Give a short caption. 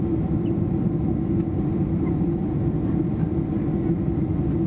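Steady cabin noise inside a Boeing 767-300ER on approach with flaps extended: a constant low drone of engines and airflow, with an even hum running through it.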